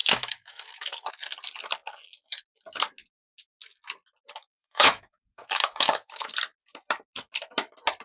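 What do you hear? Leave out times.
Action-figure packaging being opened by hand.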